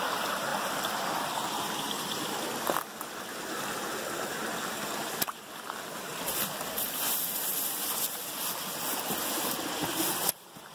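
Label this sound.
creek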